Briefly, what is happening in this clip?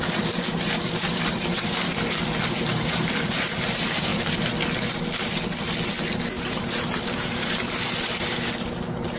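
Clear disposable plastic gloves crinkling and rustling in many small irregular crackles as hands roll dough, over a faint steady hum.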